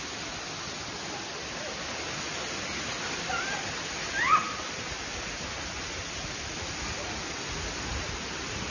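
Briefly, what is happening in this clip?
Waterfall pouring into a rock pool: a steady rush of falling water.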